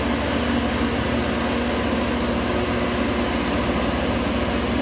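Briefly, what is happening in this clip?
Loram rail grinder's diesel power car running as the train rolls slowly past, a loud steady drone with an even hum.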